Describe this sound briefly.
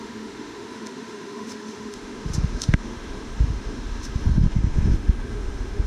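Steady mechanical hum in a workshop, with low knocks and rustling as hands work painter's tape on a car spoiler.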